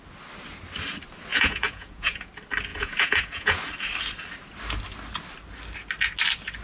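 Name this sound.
drill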